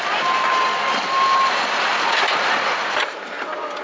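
SUV driving slowly across a parking lot: a steady rush of engine and road noise, with a thin, steady high tone for about a second near the start and a click a little past the middle. Near the end the noise drops away suddenly to a quieter hush.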